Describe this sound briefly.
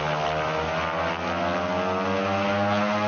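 De Havilland Canada DHC-6 Twin Otter's twin turboprop engines and propellers running loud as the aircraft moves off.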